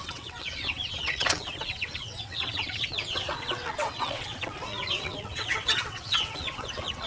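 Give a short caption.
A flock of chickens clucking and calling, many short high calls overlapping throughout.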